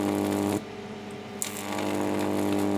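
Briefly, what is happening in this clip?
High-voltage arcs drawn from an 8 kV 375 mA neon sign transformer running at full power with its current shunts removed.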